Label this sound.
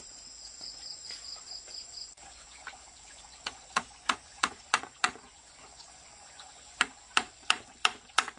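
tool strikes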